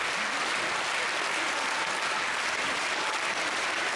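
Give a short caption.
Large theatre audience applauding steadily, a dense, even sound of many hands clapping.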